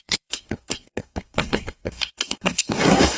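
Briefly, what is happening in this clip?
Plastic Lego bricks clicking and snapping together in quick, irregular succession.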